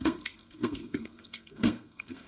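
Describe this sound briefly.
Wooden spoon mashing thick cooked curry in a stainless steel Instant Pot inner pot.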